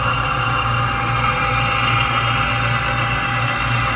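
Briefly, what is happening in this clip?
HO scale model locomotive running slowly along the track: a steady mechanical drone with a low hum and a few held tones that drift a little in pitch.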